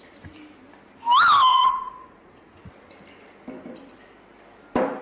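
A short whistle about one and a half seconds in: the pitch swoops up, dips, then holds one note for about half a second before fading.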